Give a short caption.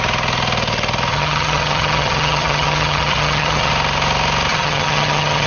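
An engine running steadily.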